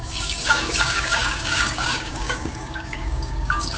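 Liquid sloshing softly inside a large closed glass jar of cornelian cherries steeping in alcohol and water, as the jar is tilted and swirled gently to mix in the water.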